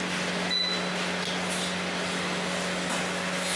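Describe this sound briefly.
A steady low electrical hum.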